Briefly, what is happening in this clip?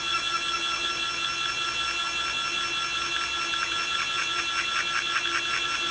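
Mazak Integrex milling spindle running a quarter-inch four-flute carbide end mill, helically cutting counterbores in 4340 steel. It plays sped up, as a steady high whine with a fast regular pulse.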